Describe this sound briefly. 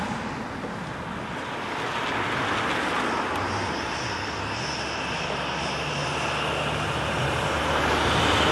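Road traffic passing close by, each vehicle swelling up and fading away.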